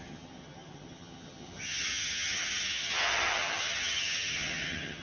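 Fried banana chips sliding out of a stainless steel mesh fryer basket onto a perforated stainless steel table, a loud dry rustling hiss that starts about two seconds in and fades near the end, over a steady low machine hum.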